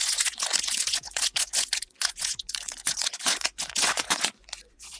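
Foil trading-card pack wrapper being torn open and pulled off the cards by hand: a fast run of crinkling and crackling that stops about four and a half seconds in.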